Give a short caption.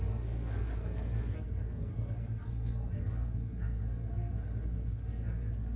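Steady low rumble and hum of a train running, heard from inside the passenger carriage, with passengers talking over it.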